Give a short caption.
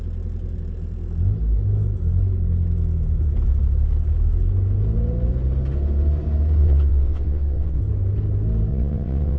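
Car engine and road noise heard from inside the cabin: idling at a stop.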